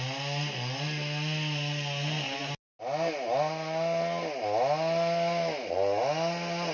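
Chainsaw cutting into the trunk of an old tamarind tree. Its engine pitch dips under load and recovers about once a second as the chain bites, with a brief dropout in the sound about two and a half seconds in.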